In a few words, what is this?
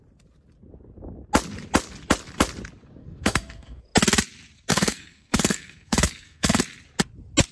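rifle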